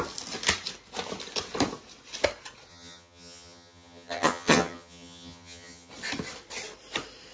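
Cardboard shipping box being torn open by hand, its flaps pulled back, and plastic packaging inside handled and crinkled: irregular scraping, tearing and crackling, loudest about two and a half and four and a half seconds in.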